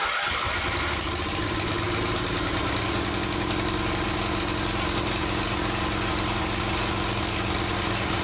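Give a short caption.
Small gasoline engine of a Toro Wheel Horse 210-5 lawn tractor starting up on its first start after sitting for over ten years.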